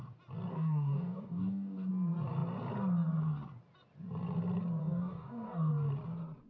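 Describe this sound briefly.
Loud, deep wild-animal calls in long overlapping bouts, their pitch sliding up and down.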